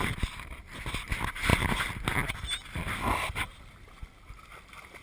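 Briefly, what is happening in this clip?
Camera handling noise and wind buffeting on the microphone, a rumbling rush with irregular knocks.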